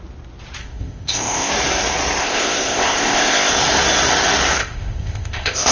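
Aerosol whipped-cream can spraying: a steady hiss lasting about three and a half seconds that stops abruptly, then a second, louder burst of spraying starts near the end.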